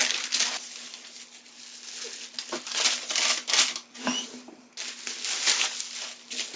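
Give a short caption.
A handbag's packaging being opened by hand.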